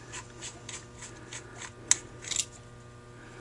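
Light metal clicks of small Holley 1904 carburetor parts being handled during disassembly: faint, evenly spaced ticks about four a second, then a sharper click about halfway through and a brief clatter just after.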